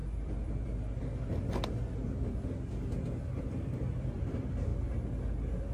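Shopping cart wheels rolling over a polished concrete store floor: a steady low rumble, with a short click about two seconds in.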